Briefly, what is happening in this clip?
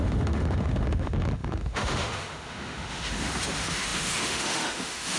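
Heavy low rumble of wind and road noise buffeting a phone's microphone in a moving vehicle.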